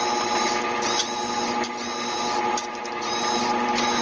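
Cordless power driver running in about four short bursts of whine, each roughly half a second, as it spins out the cam support plate bolts of a Harley-Davidson Twin Cam engine.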